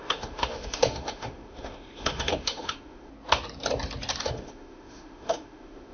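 Computer keyboard typing: faint, irregular key clicks as a word is typed.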